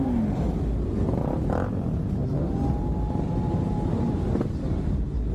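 Several motorcycle engines idling together, with one revved up and back down near the start and again briefly near the end.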